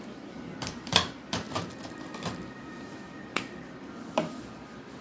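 Sharp plastic clicks and light taps of felt-tip marker pens being handled, about seven in all and spread unevenly, the loudest about a second in.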